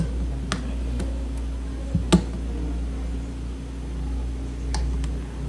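Scattered small, sharp clicks and taps, about six, with the loudest about two seconds in, from fingers and tools handling an opened Oppo A39 phone's frame and parts while its volume-button flex cable is being fitted. A steady low hum runs underneath.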